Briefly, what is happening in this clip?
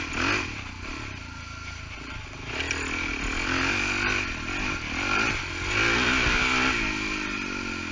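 Suzuki DR-Z400E's single-cylinder four-stroke engine heard from on board while riding a dirt trail.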